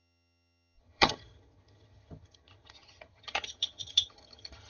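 About a second of silence, then a sharp clack followed by a run of light clicks and metallic clinks from small parts and tools being handled on a workbench.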